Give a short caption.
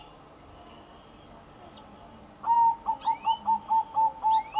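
Caged zebra dove (merbuk) cooing.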